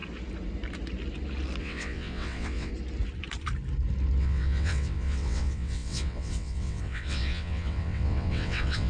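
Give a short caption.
Long water-filled rubber balloons being twisted and squeezed by hand, with water sloshing and dripping and the wet rubber squishing.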